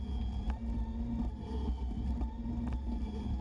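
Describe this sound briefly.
Bobcat E10 mini excavator's diesel engine running while the machine works.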